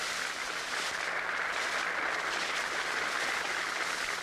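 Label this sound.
crowd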